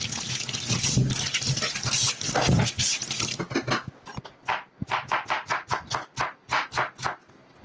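Water splashing in a stainless steel sink as raw potatoes are rubbed clean by hand, with a few knocks against the sink. Then, about four seconds in, a kitchen knife slicing a raw potato into rounds on a wooden chopping board, about four even strokes a second.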